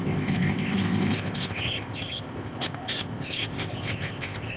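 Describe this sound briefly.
A flock of caged budgerigars chirping and chattering continuously, a dense stream of short warbling chirps and clicks from many birds at once.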